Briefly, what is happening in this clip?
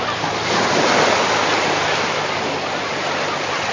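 Small waves of the North Sea breaking and washing up a shingle beach.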